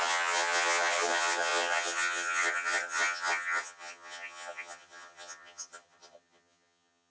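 Small audience applauding with hand claps, loud at first, then thinning out and dying away about six and a half seconds in.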